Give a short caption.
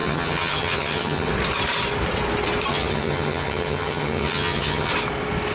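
Tractor running steadily while pulling a Kadıoğlu EKO sensor-equipped inter-row hoe whose four discs cut through the soil, with several short bursts of metallic clinking and rattling.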